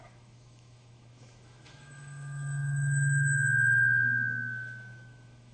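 Public-address feedback from a lectern microphone: a steady high ring over a low hum, swelling up about one and a half seconds in and fading away about three seconds later.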